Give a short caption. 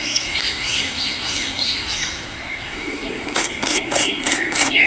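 Birds singing in repeated short phrases of rapid high chirps.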